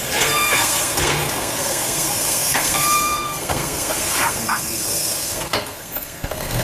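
Steam locomotive standing with steam hissing steadily, with a few sharp metallic clicks near the end.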